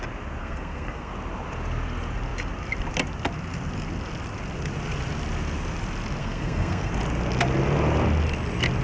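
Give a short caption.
Riding noise of a bicycle picked up by a camera mounted on its frame: a steady rush of tyre, road and wind noise with sharp clicks and rattles from the bike over bumps.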